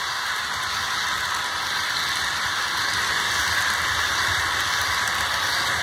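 Steady hissing rush from a running HO scale Broadway Limited Paragon 4 ES44AC model diesel locomotive with its onboard sound on, over a faint low hum. It grows slightly louder toward the end as the train comes closer.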